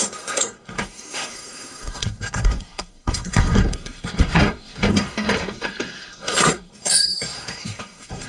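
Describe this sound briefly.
Metal hand tools clinking and rattling as they are picked through and handled, with two brief metallic rings.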